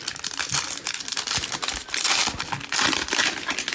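Crinkling and rustling of trading-card packaging handled by gloved hands, a run of short scratchy bursts that is loudest about two and three seconds in.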